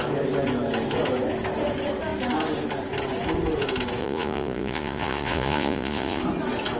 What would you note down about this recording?
The Danish Bank does everything to take off the weight that real money burdens your pockets with. here is one example: the coin counting cash counter.